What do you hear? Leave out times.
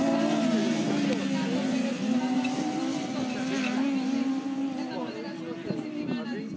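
Several off-road race-car engines revving on a dirt track, their pitch rising and falling as they accelerate and lift off for corners.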